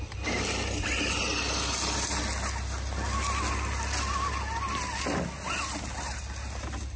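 Laegendary Grando 1:10 RC crawler's brushed electric motor and drivetrain working as it crawls over logs, a steady mechanical noise with a wavering whine in the middle. A brief knock about five seconds in.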